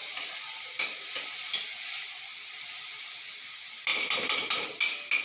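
Garlic, ginger and tomato sizzling as they sauté in a wok, stirred and scraped with a metal ladle. A few single sharp clacks of the ladle on the pan, then a quick run of about eight near the end.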